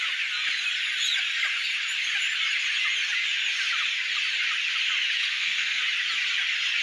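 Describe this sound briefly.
A crowded flock of young chickens calling without pause, many high peeps and cheeps overlapping into a steady chatter.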